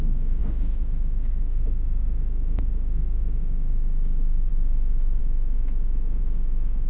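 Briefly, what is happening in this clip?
Car engine and road noise heard from inside the cabin.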